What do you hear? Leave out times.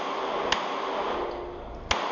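Pistol shots fired in quick strings of rapid shots, with short pauses between strings as the shooter moves between firing positions. The shots ring sharply off the hard walls of an indoor range.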